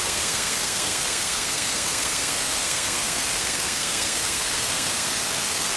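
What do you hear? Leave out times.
Steady static hiss, even and unchanging, strongest in the high frequencies: the noise carried by a courtroom audio feed while the court's sound is muted.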